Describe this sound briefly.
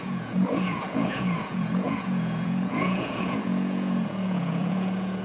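Honda ST1100 Pan European's V4 engine running as the bike is ridden, with wind noise on the helmet microphone.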